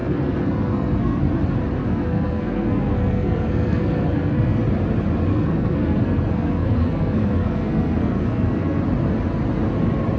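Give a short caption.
Dog food processing machine running steadily: a continuous mechanical drone with a steady hum tone in it.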